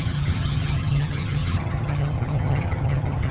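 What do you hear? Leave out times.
A 241 cubic inch first-generation Hemi V8 idling steadily at about 700 RPM on an engine dyno.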